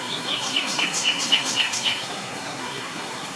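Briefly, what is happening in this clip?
Several songbirds singing and calling in turn, short phrases and rapid trills.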